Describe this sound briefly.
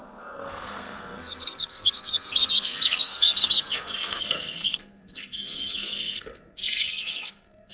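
Caged budgerigars chattering as a flock. Scattered high chirps come first.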